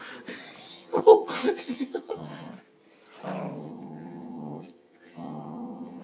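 Small dog growling in three long, rough stretches while tugging on a plush toy in play. A quick run of short, sharp sounds comes about one and a half seconds in.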